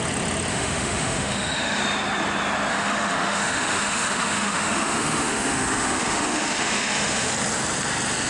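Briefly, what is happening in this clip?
Fire brigade vans and light fire engines driving past on a wet road: engine noise and tyre hiss swell and fade as each passes.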